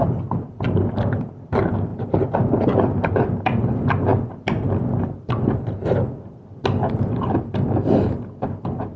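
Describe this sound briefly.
A person chewing and biting prawns and clams, with many small wet clicks and smacks in an irregular rhythm.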